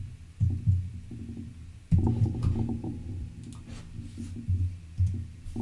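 Irregular keystrokes on a computer keyboard, each a dull low thud with a faint click, with several in quick succession about two seconds in.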